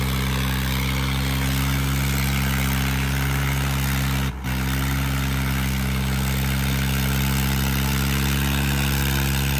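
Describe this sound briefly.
Two tractor diesel engines, a John Deere 5210 and a red tractor, running hard under full load in a tug-of-war pull, with a steady low engine drone.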